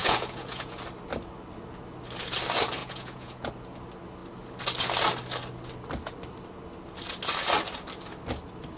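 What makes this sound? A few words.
card pack wrapper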